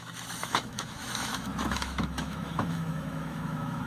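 Glossy paper catalog pages being handled and turned, with a few short rustles and taps in the first second or so. A low steady rumble runs underneath.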